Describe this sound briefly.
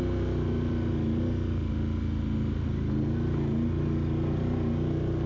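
Can-Am Outlander 850 ATV's Rotax V-twin engine running at a steady trail pace.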